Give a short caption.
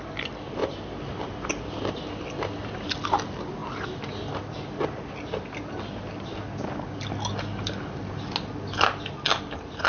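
Close-up eating sounds: irregular crisp crunches and chewing as mouthfuls of food and raw vegetables are bitten and chewed.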